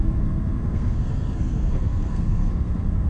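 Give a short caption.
Scania R520's V8 diesel engine pulling steadily with tyre and road rumble, heard inside the truck's cab while driving on a snowy road.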